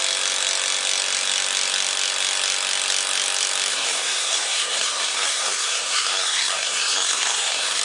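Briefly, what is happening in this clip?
Bosch GDR 12V-105 12-volt cordless impact driver driving a long wood screw into timber, its impact mechanism hammering rapidly.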